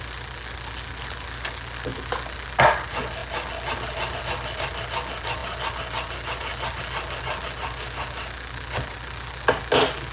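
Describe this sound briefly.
Scattered kitchen handling noises.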